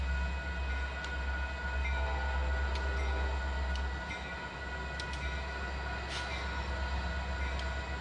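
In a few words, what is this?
freight train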